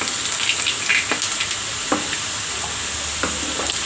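Gulab jamun dough balls deep-frying in hot refined oil: a steady sizzle with scattered crackling pops, most of them in the first half, as a wooden spatula turns the balls.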